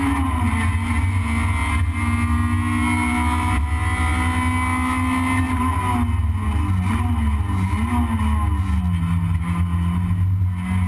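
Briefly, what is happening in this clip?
Toyota Corolla race car's engine heard from inside the cabin under hard driving.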